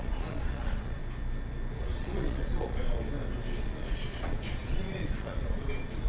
Ln., Linsen S. Rd., Zhongzheng Dist., Taipei City - In a restaurant
In a restaurant, Air-conditioning noise, Sony PCM D50 + Soundman OKM II